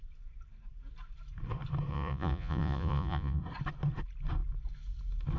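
Muddy water splashing and sloshing as a wire-mesh fish trap is worked up out of a shallow stream, over a steady low rumble; the splashing grows loud about one and a half seconds in and stays busy with short crackling splashes.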